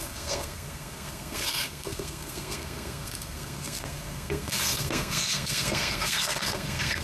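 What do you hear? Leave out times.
Craft knife slicing through printed card paper along a steel ruler on a cutting mat.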